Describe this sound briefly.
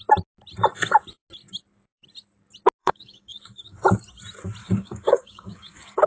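Mother Aseel hen with newly hatched chicks clucking.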